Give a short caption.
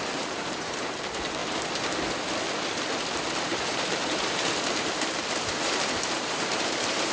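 Heavy rain mixed with hail pelting the bonnet of a vehicle and the ground: a dense, steady hiss of rain with many small ticks of hailstones.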